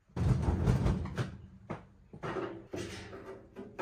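Handling noise: a run of scraping and rustling with several sharp knocks, as of heavy metal parts and equipment being moved and set down.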